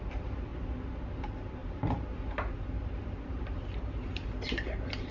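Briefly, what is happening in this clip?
A metal utensil scraping peanut butter out of a measuring cup and clinking against the cup and the food processor bowl.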